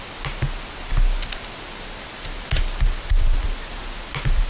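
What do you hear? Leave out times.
Three sharp clicks of a computer mouse, spaced irregularly, with a few fainter clicks and soft low bumps between them.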